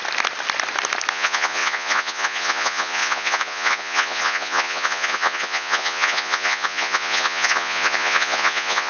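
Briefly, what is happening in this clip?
Concert audience applauding, a dense, steady mass of clapping.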